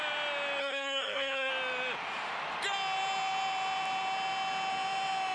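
A television commentator's drawn-out goal call, "¡Gooool!", held in two long shouted notes: the first sinks slightly in pitch, and after a short breath the second is higher and steady. Stadium crowd cheering runs beneath.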